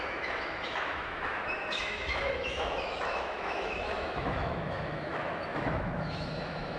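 Echoing sports-hall ambience during a volleyball game: a ball bouncing on the wooden floor, short high sneaker squeaks and the chatter of players and onlookers.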